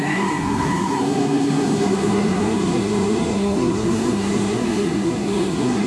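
Mud-bog pickup truck's engine held at high, steady revs while its 44-inch tires spin and churn through a deep mud pit.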